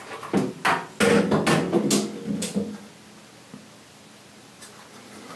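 A Siamese cat's claws and paws knocking and scrabbling on the metal frame of a sliding shower door as it hauls itself up onto the top rail: a burst of sharp knocks and scrapes lasting about two seconds, the loudest knock about a second in, then only faint ticks.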